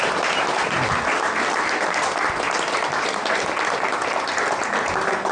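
A roomful of people applauding steadily.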